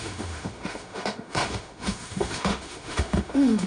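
A cardboard parcel and paper packaging being handled and opened, with scattered knocks and rustles. A short falling hum comes near the end.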